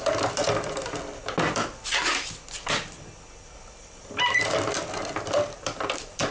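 Paper and a plastic compartment case being handled and pressed on a wooden table: scattered sharp clicks and rubbing, with a quieter stretch in the middle.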